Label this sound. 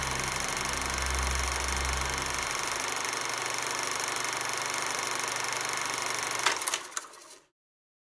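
door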